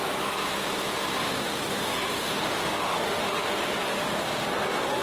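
Pressure washer spraying a jet of water against a car's underside and engine bay, a steady hiss.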